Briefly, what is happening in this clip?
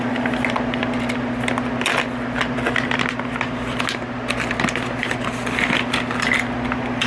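Scattered rustling and clicking of packaging being handled as a diamond painting toolkit is opened, over a steady low hum.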